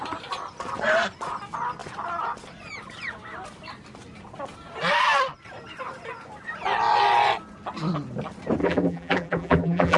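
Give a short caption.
Farmyard animal sounds: chickens clucking, with several short louder calls from a goat or fowl spread through the scene.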